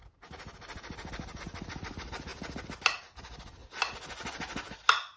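Paintbrush bristles scrubbing rapidly over a stretched canvas with acrylic paint, a steady scratchy rubbing. Three sharper knocks come about a second apart near the end.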